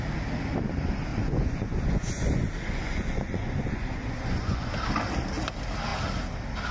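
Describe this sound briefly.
Tow truck's engine running as it hauls a sedan on its wheel-lift, with a steady low rumble of wind on the microphone.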